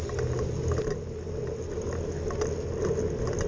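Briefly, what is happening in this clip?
Road traffic noise: motor vehicle engines running steadily.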